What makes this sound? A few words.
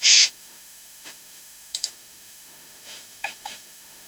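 computer clicks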